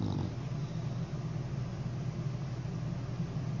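Sleeping bulldog snoring: a low, steady, rattling snore.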